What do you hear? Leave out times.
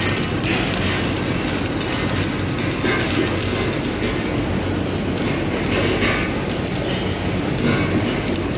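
Electric arc welding on steel: the arc crackles and sputters steadily as a bead is run.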